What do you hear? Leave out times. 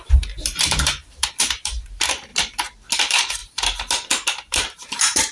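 Hard plastic marble-run pieces being handled and pushed together: irregular clicks and clatter.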